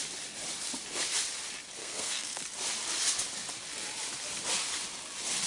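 Leaves and brush rustling in irregular swishes, about one a second, as a walking elephant pushes through forest undergrowth.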